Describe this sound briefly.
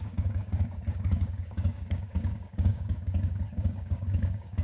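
Harley-Davidson Sportster 1200 Seventy-Two's air-cooled 1200 cc V-twin, fitted with a Screamin' Eagle kit, idling loudly.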